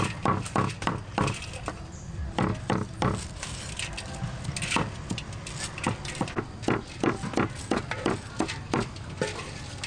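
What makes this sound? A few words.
knife chopping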